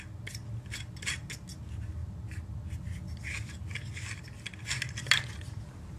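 Small camera accessory parts handled and fitted together by hand: scattered light clicks, scrapes and rustles, with one sharper click about five seconds in.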